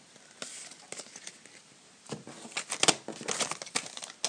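Foil wrapper of a Pokémon booster pack crinkling as it is handled: a few faint clicks, then a quick run of sharp crackles from a little past halfway.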